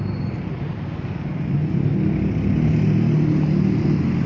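Motor vehicle engine running with a steady low hum, growing louder from about two seconds in and holding.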